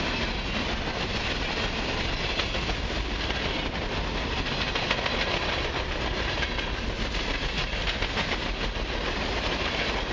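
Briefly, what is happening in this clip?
Mixed freight train's covered hoppers and boxcars rolling past with a steady rumble, steel wheels clacking over rail joints.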